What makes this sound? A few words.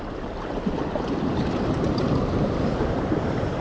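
ocean waves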